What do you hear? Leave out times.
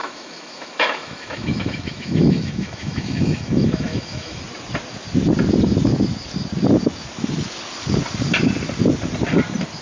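Insects chirping steadily in the background.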